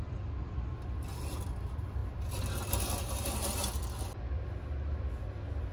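A fabric curtain being drawn across a sleeper train's compartment window, its cloth and runners swishing and scraping along the rail in two passes, the second longer, over the low steady hum of the train.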